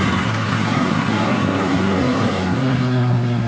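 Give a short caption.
Cummins 220 diesel engine of a Lima Model 65-T shovel's four-axle truck carrier running steadily as the machine drives.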